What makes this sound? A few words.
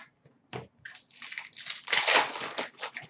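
card pack wrapper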